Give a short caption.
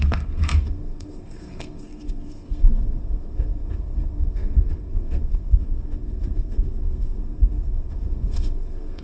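Hands handling plastic markers.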